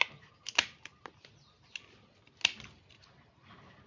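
Bypass pruning shears snipping through the roots of a collected tree stump: several short, sharp snips at uneven intervals, the loudest near the start and past the middle.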